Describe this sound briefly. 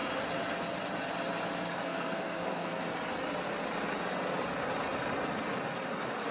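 Heavy tractor engines running steadily under load, the nearest a Claas Axion 830 pushing chopped maize silage with a front-mounted leveller.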